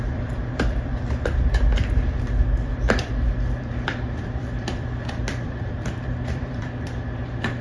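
Belgian Malinois gnawing on a bone: irregular sharp clicks and cracks of teeth on bone, about two a second.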